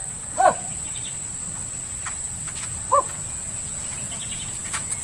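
An animal calls twice, two short pitched calls about two and a half seconds apart, over a steady high whine.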